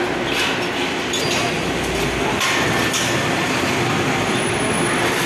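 Steady construction-site background noise with a few light clicks and one sharp knock about two and a half seconds in, from workers handling cable and steel scaffolding.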